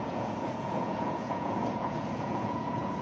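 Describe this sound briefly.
Kawasaki C151 metro train with Toshiba permanent-magnet synchronous traction motors, heard from inside the car as it runs.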